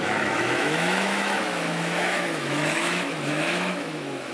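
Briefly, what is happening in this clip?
Toyota Land Cruiser 70's engine revving up and down over and over as the truck struggles in a deep mud rut, with tyre and mud noise at each peak of the revs.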